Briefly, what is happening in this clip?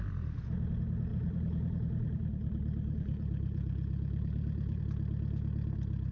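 Turbocharged Honda K20 four-cylinder heard at the exhaust tip through 3-inch piping and a KTuned turn-down muffler.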